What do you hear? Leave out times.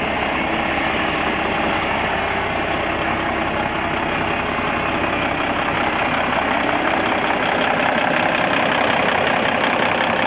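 The diesel engine of a 1997 Volvo semi truck idling steadily, heard close up from the engine bay.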